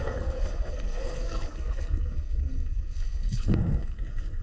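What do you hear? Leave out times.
Underwater sound heard through a diving camera: a low muffled rumble of moving water with gurgling bubbles.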